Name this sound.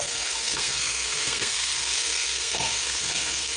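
frying food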